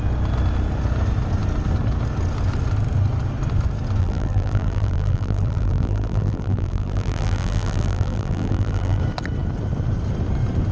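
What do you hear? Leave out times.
Side-by-side UTV engine running steadily as it drives along a dirt trail.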